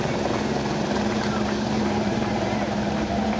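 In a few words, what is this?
engine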